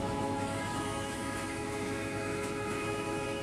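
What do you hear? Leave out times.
GE BB36-7 diesel-electric freight locomotives passing close by with their engines running.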